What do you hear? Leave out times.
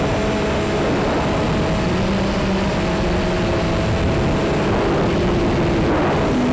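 Drone's electric motors and propellers whirring, picked up close by its own onboard camera: a loud, steady whirr with several tones that drift up and down in pitch as the motor speeds change.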